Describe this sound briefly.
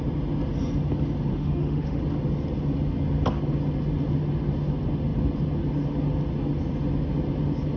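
Inside the cabin of an Airbus A321 taxiing to the gate after landing: a steady low hum from the jet engines at taxi power.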